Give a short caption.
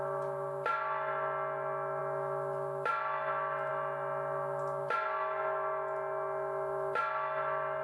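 Repeated bell-like metallic strikes, each ringing on with many overlapping tones.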